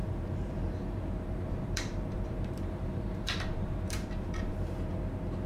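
A few sharp clicks of fingers and fingernails on the plastic casing of a Linksys E900 router as it is handled, over a faint steady low hum.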